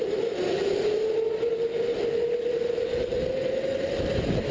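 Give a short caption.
Electric go-kart motor whining at the wheel of a kart at full race pace. Its pitch climbs as the kart speeds up and drops back several times as it slows for corners, over a steady rumble from the kart and the track.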